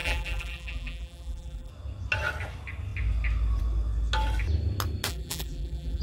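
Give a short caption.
Wooden spatula scraping and knocking against an unglazed clay wok as stir-fried vegetables are stirred and scooped out, in irregular scrapes and clacks.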